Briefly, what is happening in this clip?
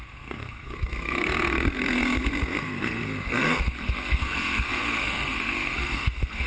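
Dirt bike engine revving up and falling back in repeated cycles as it is ridden hard around a motocross track, with wind rumbling over a helmet-mounted camera's microphone.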